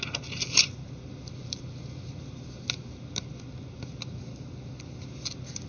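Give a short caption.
Thin clear plastic protective film being peeled off a phone's screen.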